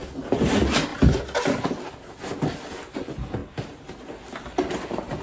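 Large cardboard train-set box being handled and opened: irregular scraping and rubbing of card on card and on the shelf, with soft knocks, one heavier about a second in, as a tightly packed box is worked open.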